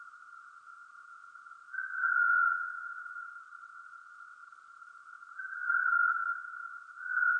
Sound effects > Animals
Sparrows slowed down to 25% speed, then manipulated with SpecOps VST from Unfiltered Audio. Frequency shifted upwards. Also used a passband filter before and another after the SpecOps effect to really focus only on the frequencies of interest and eliminate unwanted ambient noise.